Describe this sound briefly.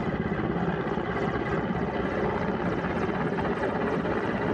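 Mil Mi-17 helicopter close by on its landing approach: the rotor's fast, steady chop over the whine of its twin turbine engines.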